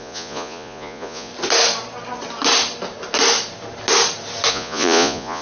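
A run of sharp plastic snaps, about one a second, as the zip ties holding a plastic storage tote's lid shut are cut off.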